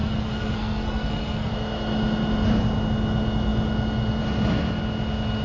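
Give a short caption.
Heavy diesel engine running steadily, with a thin high-pitched whine held over it.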